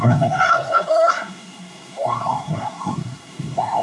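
A small child's high-pitched vocalizing: one held squeal lasting about a second near the start, then after a short pause several brief rising-and-falling squeals.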